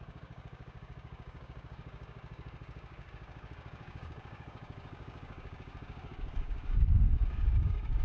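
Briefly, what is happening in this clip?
Woodland Mills HM126 band sawmill's gasoline engine running at high revs.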